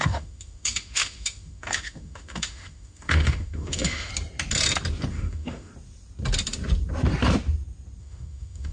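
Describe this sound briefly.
Hand ratchet clicking in irregular runs as the steering-wheel retaining nut is run down and tightened on the steering shaft, with scattered knocks and clinks of the tool and parts.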